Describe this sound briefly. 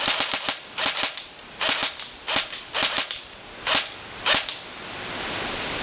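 Airsoft guns firing.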